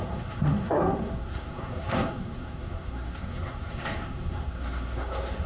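Knocks and thumps of notes and a notepad being put down and handled on a lectern, with paper shuffling: the loudest thump a little over half a second in, a sharp click about a second later, then softer handling sounds.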